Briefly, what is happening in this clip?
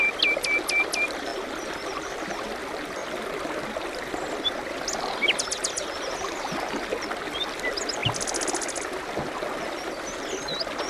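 Stream running steadily.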